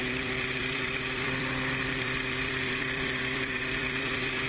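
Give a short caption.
Paramotor engine and propeller running steadily under power.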